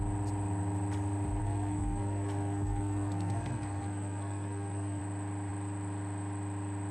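Freshly repaired desert-cooler fan motor, a capacitor-run AC motor, running with a steady electrical hum, its jammed shaft now turning freely. A few light clicks sound in the first half.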